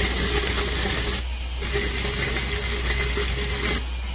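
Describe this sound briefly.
A steady high-pitched pulsing whine, insect-like, over a low hum.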